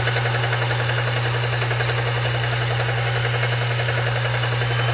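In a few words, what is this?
belt sander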